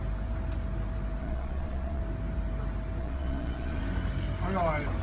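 Steady low background rumble with a constant faint hum under it. A short vocal sound comes just after the start, and a voice about four and a half seconds in.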